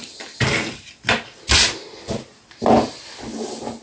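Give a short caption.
Scattered rustles and light knocks of paper leaflets and a cardboard shipping box being handled and shifted on a table, each one brief, with short gaps between.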